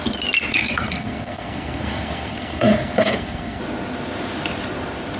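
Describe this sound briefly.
Metal ladle serving thick chicken soup from a stainless steel pot into a ceramic bowl: soft wet splashes and drips with small clinks of the ladle against pot and bowl.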